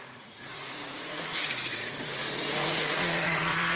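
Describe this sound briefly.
Rally car engine at high revs, its pitch rising and falling. It builds up louder and fades.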